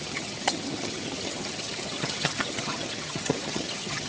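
Spring water running from pipes in a steady splashing hiss, with scattered footsteps and light knocks on a dirt path.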